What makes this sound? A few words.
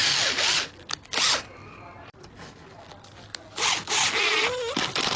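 cordless drill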